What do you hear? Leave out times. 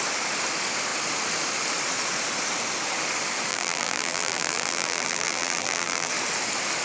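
Small waterfall splashing into a pool, a steady rush of water.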